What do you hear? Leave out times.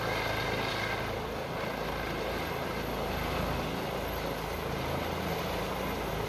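ADAC rescue helicopter hovering low and setting down on its skids, its rotors and turbine engines running loud and steady.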